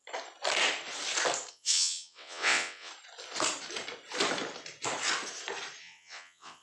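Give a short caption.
Cardboard package being opened by hand: packing tape cut and torn, cardboard flaps scraped, pulled and folded, in a string of short rips and rustles.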